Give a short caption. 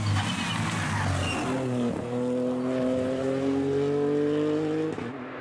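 Several rally cars pass in turn at full speed. Each engine revs high and drops back through quick gear changes, and the sound shifts abruptly a few times as one car gives way to the next.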